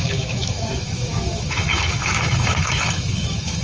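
Fingers mixing rice and dal on a steel plate: faint, soft wet patter, with a run of small clicks and squishes about two to three seconds in.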